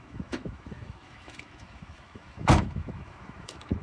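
A car door shut with one loud thud about two-thirds of the way in, after a few faint knocks and clicks.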